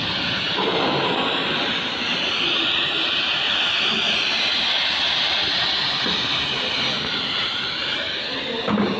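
TIG welding arc on a stainless steel tube, a steady hiss. A short knock comes near the end.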